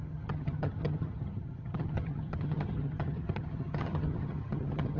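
Fireworks display going off: many sharp cracks and bangs in quick succession over a continuous low rumble of bursts.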